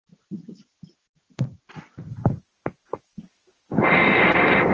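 Handling noise from a call participant's open microphone: scattered soft knocks and clicks, then about four seconds in a harsh burst of rushing noise that lasts just over a second and cuts off sharply.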